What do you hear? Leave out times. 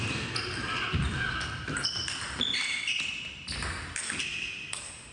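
Table tennis rally.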